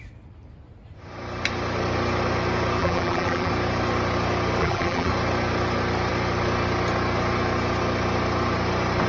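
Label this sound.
generator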